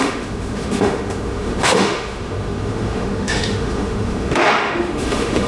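Cardboard box being opened with a small knife: a handful of short, sharp scrapes and rips as the blade slits the packing tape and the flaps are pulled free, the loudest about four and a half seconds in.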